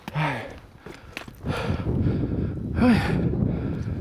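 A hiker breathing hard while walking uphill: a loud breath about every second and a half, some of them voiced, with footsteps in between.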